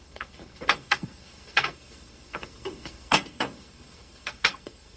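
Dishes and utensils clattering: about a dozen irregular knocks and clinks, one of them ringing briefly, the loudest a little past the middle.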